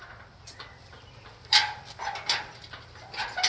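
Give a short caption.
Metal gate's sliding bolt latch rattled and knocked by hand, a few sharp metallic clicks and clanks, as the locked gate is tried. Short animal calls sound between the knocks.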